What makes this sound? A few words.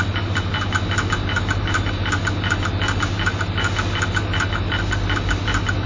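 clock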